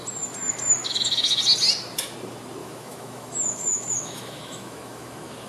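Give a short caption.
Small songbirds calling: a few faint high chirps.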